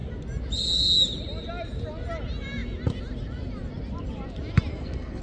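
Referee's whistle blown once, a short shrill blast about a second in, followed by two sharp thumps of the football being kicked, over distant shouting of players and spectators.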